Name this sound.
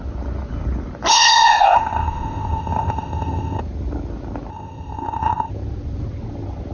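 kitten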